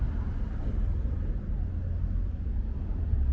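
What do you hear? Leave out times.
Street ambience: a steady low rumble of road traffic with faint voices in the background.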